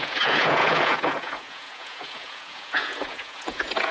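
Film soundtrack of a saloon fistfight: a loud rushing crash in the first second, then a quieter stretch with scattered sharp knocks near the end.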